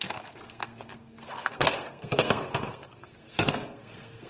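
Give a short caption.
Cardboard box being opened and unpacked by hand: flaps and cardboard rustling, plastic wrapping crinkling, and irregular knocks as tool parts are set down on a table.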